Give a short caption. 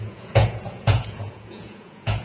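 Mustard seeds popping in hot oil in a kadai: irregular sharp pops, about five loud ones with smaller ones between. The popping is the sign that the oil is hot enough for the tempering to go on.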